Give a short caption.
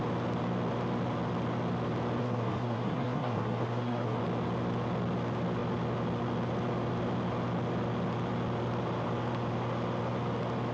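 Cessna T210's turbocharged six-cylinder engine and propeller in steady cruise, a constant drone with a few steady tones over a rushing hiss of airflow.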